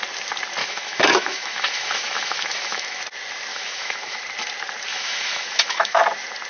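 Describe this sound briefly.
Cooking at a stovetop pot: a utensil stirring and clinking against the pot in scattered knocks.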